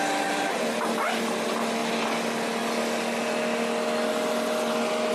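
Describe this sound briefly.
An engine running at a steady speed, its pitch shifting up and down a few times, with several sharp metal clinks from the axle parts being handled.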